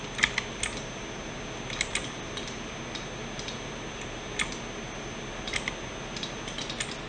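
Irregular, scattered clicks of a computer mouse and keyboard, about a dozen in all, over a steady low background hum.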